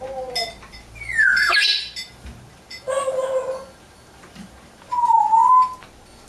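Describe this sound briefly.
Congo African grey parrot calling in short bursts: a brief call.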